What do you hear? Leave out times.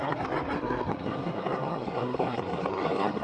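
Heavy wind rushing across the microphone, mixed with the running noise of an MH-139A Grey Wolf helicopter.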